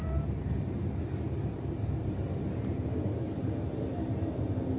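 A steady low rumble throughout, with a cat's meow trailing off right at the start.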